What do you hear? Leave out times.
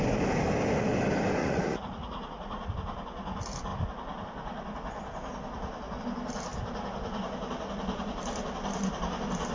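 Steam-hauled train passing close by, led by the GWR Castle-class 4-6-0 locomotive 7029 Clun Castle.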